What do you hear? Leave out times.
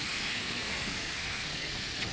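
Steady rain in a thunderstorm, with wind.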